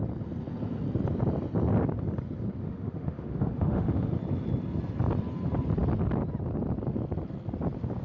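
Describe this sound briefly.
Several quad bike (ATV) engines running and revving as the quads ride around on sand.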